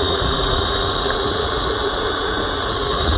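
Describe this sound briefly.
Electric RC car's motor and drivetrain whining as it drives, the pitch climbing as it speeds up and sinking as it slows.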